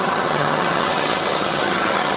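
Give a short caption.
CNC milling machine running: a steady whine made of several held tones from the spindle and drives.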